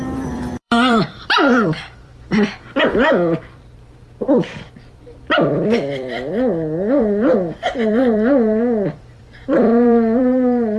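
A small dog howling in a string of calls. The first few are short and slide down in pitch. Then come two long howls whose pitch warbles up and down about three times a second.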